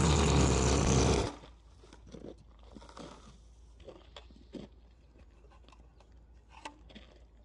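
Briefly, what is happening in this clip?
String trimmer engine running at a steady speed with a slightly wavering pitch.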